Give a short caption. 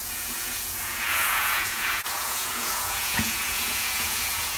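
Handheld shower spraying water onto a wet miniature dachshund and a tiled floor: a steady hiss.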